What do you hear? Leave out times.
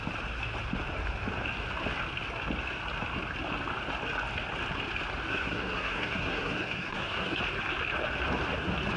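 Steady outdoor ambience: an even, high hiss with no clear pitch that slowly grows louder.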